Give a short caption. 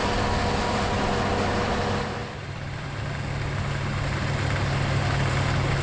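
790 hp Fendt Ideal 10T combine running steadily under load while harvesting wheat: a continuous engine and machinery drone.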